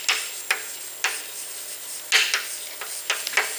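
Chalk tapping on a blackboard while words are written: a series of sharp, irregularly spaced clicks, about eight or nine in all.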